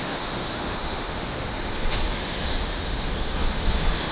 國立馬祖高級中學, Nangan Township - Next to playground
Next to playground, Aircraft flying through, Birds singing, Sound of the waves
15 October, 07:03